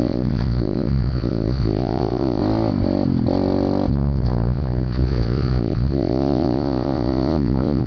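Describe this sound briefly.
Orion AGB29 125 cc pit bike's four-stroke single engine being ridden, revving up and down over and over.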